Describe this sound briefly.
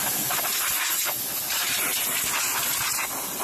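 A loud, steady hiss, like a spray or jet of air, that swells and eases.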